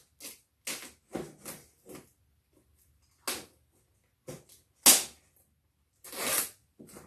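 Scissors cutting at the seal on a cardboard toy box, with the box being handled: a series of short snips and scrapes, the sharpest about four and a half seconds in and a longer one shortly before the end.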